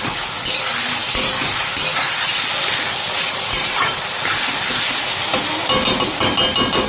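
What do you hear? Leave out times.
Eggplant and potato pieces sizzling in hot spiced oil in a kadai while a flat metal spatula stirs them, scraping and clicking against the pan: the vegetables being fried down in the masala.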